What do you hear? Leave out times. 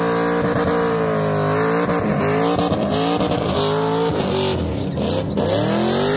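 A car engine runs steadily at low revs.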